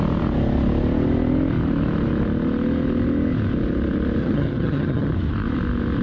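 KTM 350 dirt bike's single-cylinder four-stroke engine pulling under throttle. Its pitch climbs steadily and drops a little past halfway, as at a gear change. It is heard from the helmet, over a steady rush of wind.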